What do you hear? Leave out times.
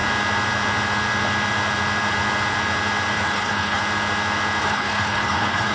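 Steady electrical hum with a faint hiss: room tone.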